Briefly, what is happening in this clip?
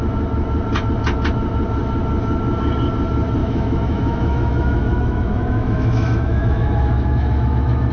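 A Class 66 diesel locomotive's 12-cylinder two-stroke engine running under power, heard from the cab, with a steady low drone.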